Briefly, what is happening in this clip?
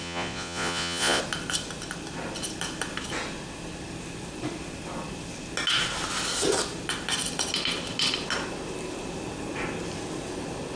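Metal measuring spoon clinking and tapping against a stainless steel mixing bowl and a baking powder tin while spoonfuls of leavening go in, in three clusters of sharp clinks.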